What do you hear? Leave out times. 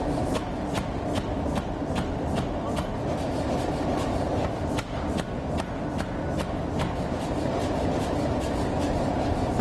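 Power forging hammer striking a glowing workpiece in a rapid, regular series of blows over steady machinery noise. Each blow forge-welds a tool-steel facing onto an iron knife body.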